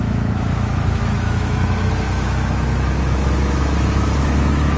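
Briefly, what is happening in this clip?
Small engine of an auto-rickshaw (tuk-tuk) running under way, heard from inside the cab with road noise.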